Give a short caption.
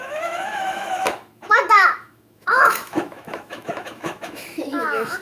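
A young child's voice making wordless babbling and drawn-out vocal sounds.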